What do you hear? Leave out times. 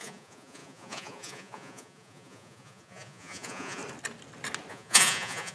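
A metal pick and pliers clicking, clinking and scraping against the metal clutch bearing housing of a Monarch lathe. The sounds come irregularly.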